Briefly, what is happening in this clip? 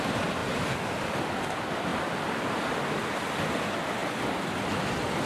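Sea surf breaking and washing up a sandy beach, a steady rush of waves.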